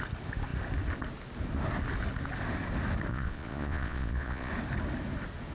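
Stand-up paddle strokes through lake water, a swelling swish with each pull, over a low rumble on the microphone, with a couple of sharp knocks.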